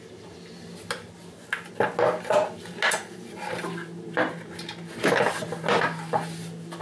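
Hard plastic air box of a golf cart's gas engine knocking and clattering as it is handled and set back into place: a string of sharp clacks, irregular and roughly a second apart.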